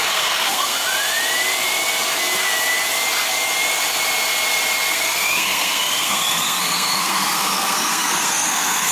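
Homebuilt LPG-fuelled gas turbine made from a Saab car's turbocharger, starting and spooling up: a steady rushing noise with the turbo's whine rising about half a second in, holding level, then climbing steadily higher from about four and a half seconds in.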